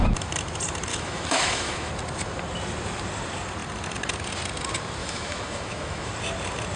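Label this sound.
knife carving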